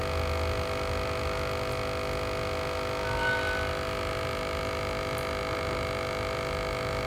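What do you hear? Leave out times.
Aquarium air pump humming steadily through airline tubing, a constant electric buzz of several steady tones.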